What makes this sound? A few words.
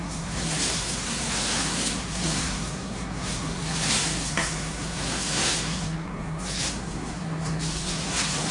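room tone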